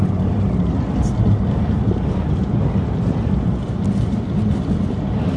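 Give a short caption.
Car engine and road noise heard from inside the cabin while driving: a steady low hum that stays even throughout.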